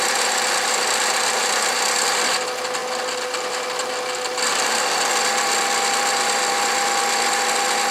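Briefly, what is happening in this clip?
Vertical milling machine cutting a steel vise jaw with an angle milling cutter: a steady cutting noise with a held tone that shifts briefly a few times.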